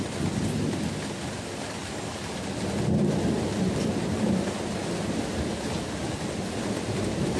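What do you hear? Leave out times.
Thunder rumbling during a sudden summer thunderstorm over a steady hiss of rain.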